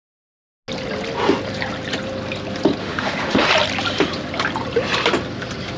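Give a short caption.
Lake water splashing, sloshing and trickling around a person moving in it at the side of a boat, with irregular sharp splashes.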